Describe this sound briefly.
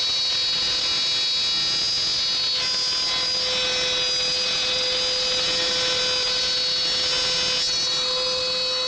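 Ingco trim router running at high speed as a CNC spindle, milling through 4 mm Alucobond aluminium composite panel: a loud, steady, high-pitched whine.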